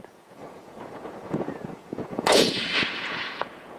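A single rifle shot from a Tikka T3 chambered in 6.5×55 Swedish about two and a half seconds in, its report trailing off over about a second.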